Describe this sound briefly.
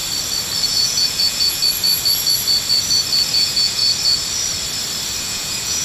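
Insects calling.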